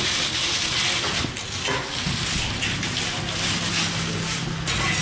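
Seafood market stall ambience: plastic bags rustling and baskets being handled, with a few light knocks over a steady low hum.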